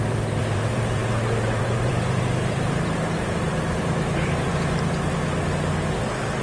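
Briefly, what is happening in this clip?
Car engine idling steadily.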